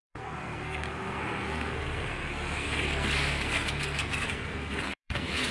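Steady low hum of street traffic, with a few light clicks and rustles about three to four seconds in.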